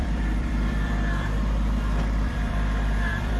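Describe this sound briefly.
Small engine of a motorized cart running steadily as it drives along, with a constant low hum and a higher whine that comes and goes.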